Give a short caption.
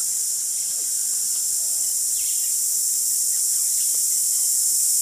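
Steady high-pitched insect drone.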